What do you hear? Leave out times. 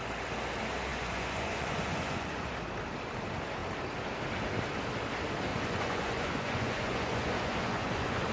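Steady rush of wind over a camera microphone mounted outside on a car's roof as the car drives along wet beach sand, with tyre and running noise underneath, slowly growing a little louder.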